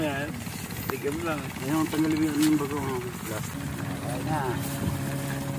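Soft voices talking, with a steady engine hum underneath that holds one pitch and is clearest in the second half.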